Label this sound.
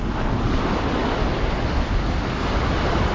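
ocean waves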